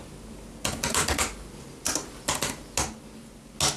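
Typing on a computer keyboard: about ten separate keystrokes, some in quick runs, as a short terminal command is typed. The last keystroke, near the end, is the loudest, as the command is entered.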